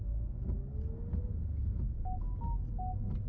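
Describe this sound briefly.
Car driving, heard from on board: a steady low rumble of engine and road noise.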